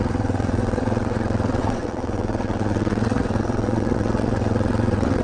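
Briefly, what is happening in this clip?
Suzuki DR650's single-cylinder four-stroke engine running at steady revs, with brief dips in throttle a few times.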